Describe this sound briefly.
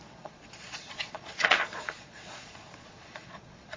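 Paper pages of a paperback coloring book being handled and turned.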